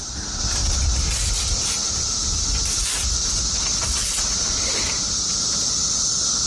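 Hook-and-loop (velcro) straps of a tall fracture walking boot being pulled and pressed down, giving a few short rasps over a steady hiss and low rumble.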